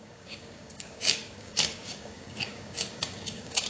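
A stack of cardboard trading cards being thumbed through by hand: light, irregular clicks and snaps as the cards slide off one another, about seven in a few seconds.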